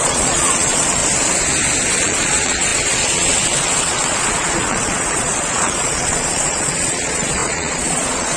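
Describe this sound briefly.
Ornamental fountain jets splashing into their pool: a steady rush of water, with a steady high hiss over it.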